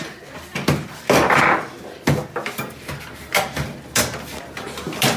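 Table football game in play: the ball and the rod-mounted players knock against the wooden table and each other. It makes about eight sharp, irregular knocks and clacks, spaced from a fraction of a second to about a second apart.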